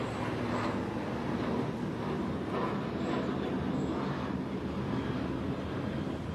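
Steady low rumble of background noise, with no clear rhythm or distinct events.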